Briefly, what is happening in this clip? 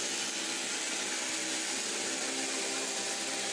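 Corded electric jigsaw running steadily, its blade cutting a curve through white laminate-faced particleboard.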